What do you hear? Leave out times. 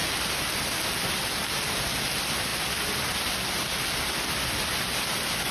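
Heavy rain falling on hail-strewn paving: a dense, steady hiss with no break.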